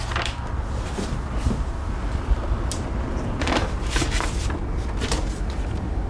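A person moving about and handling things in a room: scattered soft clicks and short rustles over a low steady hum.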